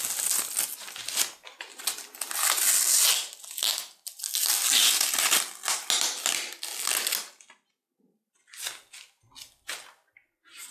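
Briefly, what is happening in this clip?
Clear plastic wrapping crinkling and crackling as it is worked off a graphics card by gloved hands.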